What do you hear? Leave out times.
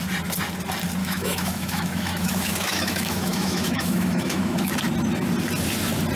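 African wild dogs feeding on an impala carcass: irregular crackles and crunches of meat and bone being torn, with the dogs' panting and soft whimpering calls.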